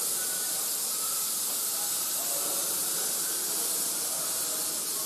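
A steady, even hiss with a faint whine in it, which starts and stops abruptly.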